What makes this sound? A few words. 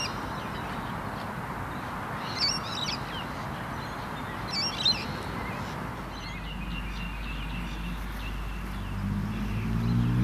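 bird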